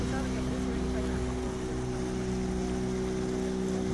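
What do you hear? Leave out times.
The outboard motor of a small open passenger boat runs steadily under way, over rushing water and wind noise.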